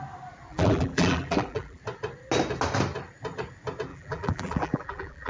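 Aluminium cookware knocking and clattering as the couscous basket is set back onto the couscoussier's steaming pot: a heavy thunk about half a second in, then a run of lighter knocks and clicks.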